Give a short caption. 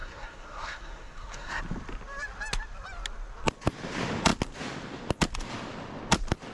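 A flock of Canada geese honking as it flies over, many calls overlapping.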